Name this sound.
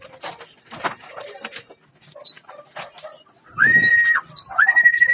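whistle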